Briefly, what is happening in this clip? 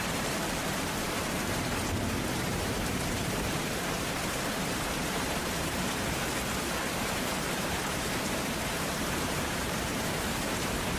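Steady, heavy rainfall: an even, dense hiss of rain on surfaces.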